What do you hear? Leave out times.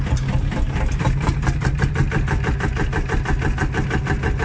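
Vintage Marshall tractors' single-cylinder diesel engines running, with a steady, regular beat.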